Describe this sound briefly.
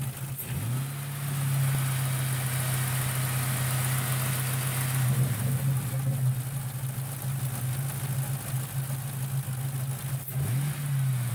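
Ford 4.6 V8 with an Edelbrock Victor Jr intake, running at a fast idle that a new idle air control valve has not cured, with a sound like a sewing machine. Its speed sags and picks back up briefly several times.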